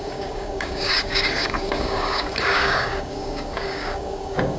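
A page of a picture book being turned by hand: soft paper rustling with a few light clicks, mostly in the first three seconds, and a soft thump near the end.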